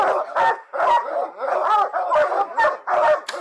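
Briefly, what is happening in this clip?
Pack of lion hounds baying and barking hard and without pause at a treed mountain lion.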